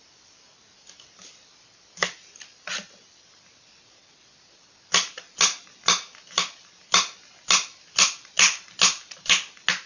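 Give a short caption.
Kitchen knife slicing a cucumber into rounds on a cutting board.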